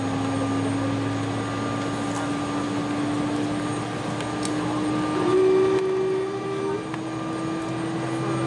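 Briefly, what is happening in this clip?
Embraer 170's General Electric CF34 turbofan engines running, heard inside the cabin, a steady whine and hum that slowly rises in pitch as the jet starts to move on the apron.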